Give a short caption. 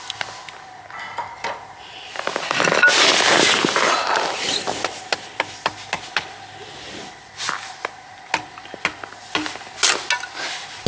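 Wooden kindling sticks knocking and clacking against a small folding metal fire pit as they are placed in it one by one, in irregular sharp knocks, with two longer stretches of rustling.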